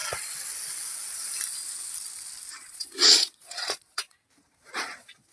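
Dry shelled maize kernels being handled in a metal basin: a steady rushing hiss for about three seconds, then a few short rattling scoops.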